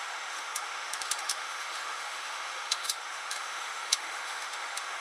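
Screwdriver working the small screws out of an Epson R3000 print-head carriage's sheet-metal bracket: faint, irregular metallic ticks and clicks over a low hiss.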